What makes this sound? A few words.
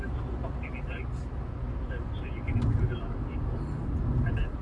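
car interior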